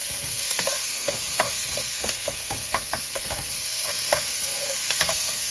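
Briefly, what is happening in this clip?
Diced ham and onion sizzling in a hot pan, with a utensil clicking and scraping against the pan as the food is stirred.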